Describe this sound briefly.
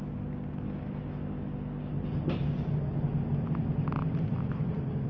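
Inside a ZiU-682G-012 trolleybus: a steady low hum while it stands at a stop.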